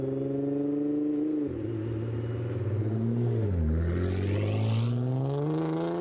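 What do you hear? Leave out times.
Heavily modified 1000+ hp Nissan GT-R R35's twin-turbo V6 accelerating hard.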